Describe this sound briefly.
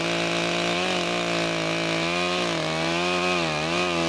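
Large new Stihl two-stroke chainsaw with a long bar cutting through the butt of a big red oak log.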